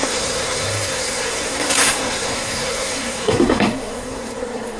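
A spatula stirring tomatoes and fenugreek leaves in a nonstick kadai, then a glass lid set down on the pan. There is a sharp knock about two seconds in and a quick cluster of clinks a little later, over a steady hiss.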